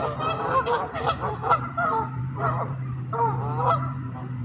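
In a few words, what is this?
goose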